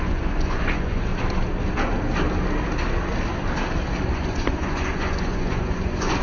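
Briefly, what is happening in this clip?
Plush toys being dropped into a plastic wheelie trash bin, with a few soft knocks and rustles.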